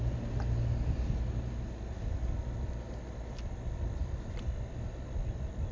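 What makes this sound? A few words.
road traffic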